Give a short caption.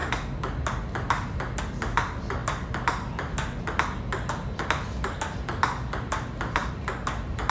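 Table tennis rally in a steady forehand drill.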